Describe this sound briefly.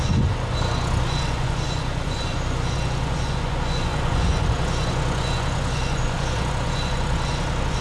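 A farm tractor's diesel engine running steadily with a low drone.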